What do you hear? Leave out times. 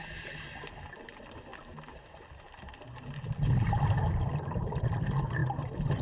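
Scuba diver breathing through a regulator, heard underwater.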